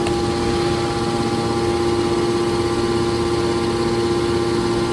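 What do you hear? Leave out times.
Hydraulic power unit of a scrap steel baler, an electric motor driving the hydraulic pump, running with a steady hum that holds several fixed tones.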